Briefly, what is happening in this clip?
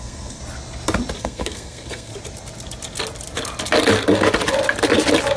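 A dog biting and crunching a bucket, giving irregular crackling and tearing sounds.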